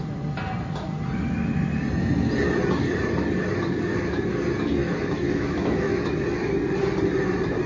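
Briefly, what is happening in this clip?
Commercial gas wok burner running under a wok, with a steel ladle scraping and knocking against the wok as broccoli and egg are stir-fried.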